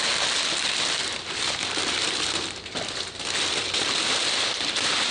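Clear plastic packaging bag crinkling as it is worked off a new golf carry bag, a dense run of crackles that eases briefly about two and a half seconds in.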